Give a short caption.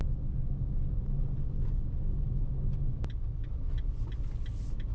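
Van driving slowly over snow-packed road, a steady low engine and road rumble heard inside the cab.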